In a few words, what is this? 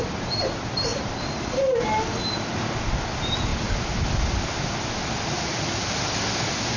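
dog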